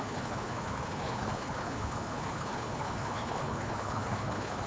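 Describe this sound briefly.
Steady outdoor background noise with a low hum, broken by three sharp clicks.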